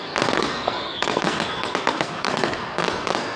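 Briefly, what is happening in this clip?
Starmine fireworks barrage: a fast, dense succession of aerial shell bursts with whistles falling in pitch.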